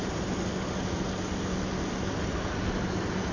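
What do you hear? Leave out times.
Steady low hum of a hydroelectric powerhouse's turbine-generators, mixed with the rush of fast-flowing water.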